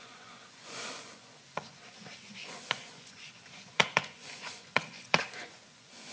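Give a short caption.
Chalk writing on a blackboard.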